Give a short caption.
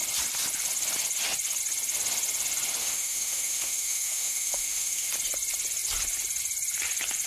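Night insect chorus, a steady shrill ringing, with scattered sharp clicks.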